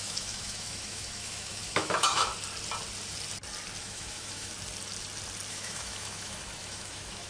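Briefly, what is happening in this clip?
Onion and spice masala sizzling steadily in hot oil in a pan.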